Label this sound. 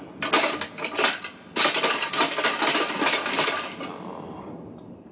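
chain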